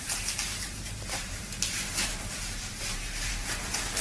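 Plastic packaging crinkling and rustling in short, irregular crackles, several a second, as a field hockey goalie pelvic guard is unwrapped and handled.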